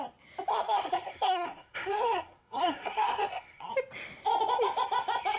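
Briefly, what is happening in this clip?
A baby laughing in a string of bursts.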